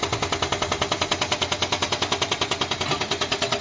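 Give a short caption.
Hydraulic rock breaker on a JCB excavator hammering into stone in rapid, continuous blows, stopping for a moment several times and starting again.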